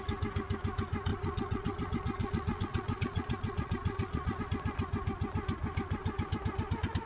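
Outrigger boat's engine running steadily, an even fast chug of about seven beats a second.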